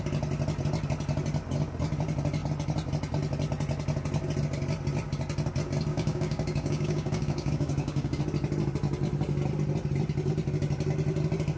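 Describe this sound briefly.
Mercury 90 outboard motor running steadily with its cowling off, holding an even speed with no revving.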